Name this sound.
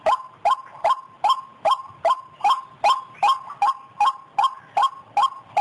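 waterhen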